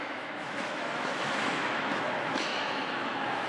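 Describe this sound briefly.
Ice hockey play: several sharp clacks of sticks and puck.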